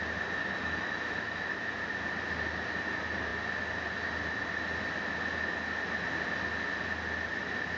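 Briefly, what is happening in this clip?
Extrusion lamination machine running steadily: an even mechanical noise with a constant high-pitched whine over it.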